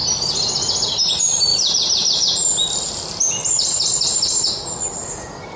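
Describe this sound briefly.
Forest ambience with several birds singing: high chirps and fast trills that come and go, over a faint steady background noise.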